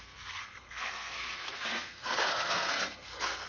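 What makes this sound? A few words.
paper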